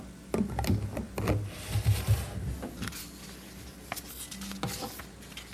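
Paper rustling and light knocks of handling on a tabletop near a microphone: several short clicks and dull thumps in the first half, with a brief rustle in the middle, then a few faint taps.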